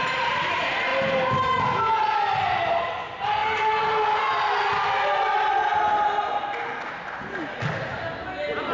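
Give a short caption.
Group of players calling and shouting over one another during a running ball game, with a ball striking the floor and hands and footsteps on the wooden court, echoing in a large sports hall.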